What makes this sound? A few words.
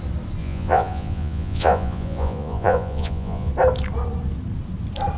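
dog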